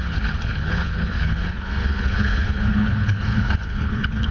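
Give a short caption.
Ski-Doo XRS snowmobile engine revving up and down as the sled is ridden through snow, its pitch rising and falling with the throttle.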